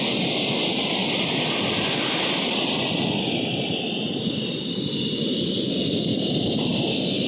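Wind buffeting the microphone: a steady rushing noise that eases slightly around the middle and then picks up again.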